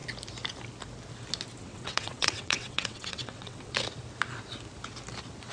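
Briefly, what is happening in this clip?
Siamese cat eating soft wet cat food from a spoon: faint, irregular small smacking and licking clicks of chewing, with a few louder ones.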